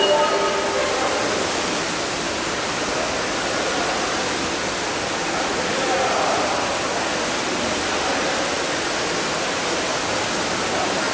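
Steady rushing, hiss-like water noise as heard through an underwater camera in a swimming pool, with faint muffled voices.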